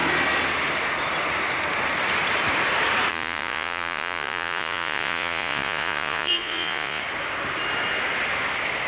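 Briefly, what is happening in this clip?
Street traffic noise, steady.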